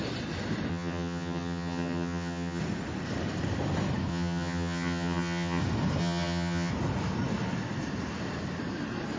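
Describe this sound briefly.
Cars of a long CSX mixed autorack and intermodal freight train rolling past: a steady rumble of steel wheels on rail with many light clicks, swelling and easing slightly as the cars go by.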